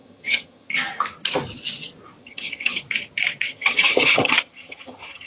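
Paintbrush scratching and dabbing on paper in short, irregular strokes, faint; a longer run of strokes ends about four seconds in.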